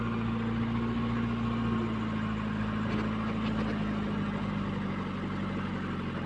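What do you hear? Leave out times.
JCB 3DX backhoe loader's diesel engine running under load as the front loader works soil; the engine note sags and picks up again several times, with a thin steady whine above it.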